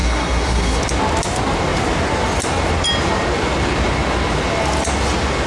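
Kitchen shears snipping through a raw mantis shrimp's shell: about six sharp snips at uneven intervals, over a steady low hum.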